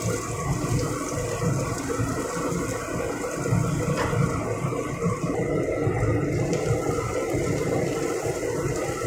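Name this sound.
frying food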